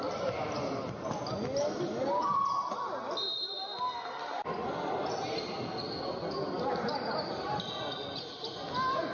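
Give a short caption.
Basketball dribbling and bouncing on a hardwood gym floor, with shouting and chatter from players and spectators echoing in a large hall.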